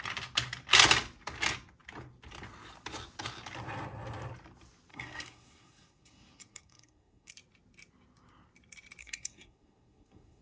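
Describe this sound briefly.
A die-cast toy car being handled on a plastic playset: bursts of quick clicks, taps and clatter of metal and plastic parts, separated by quiet pauses.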